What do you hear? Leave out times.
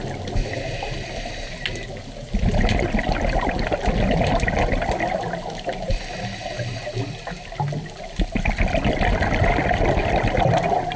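Scuba diver breathing through a regulator underwater: a hiss on each inhale.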